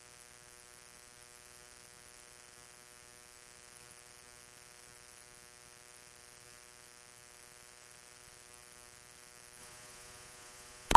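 Police radio scanner recording idling between transmissions: a faint steady electrical hum and hiss. Near the end, a few sharp loud clicks as a transmission keys up.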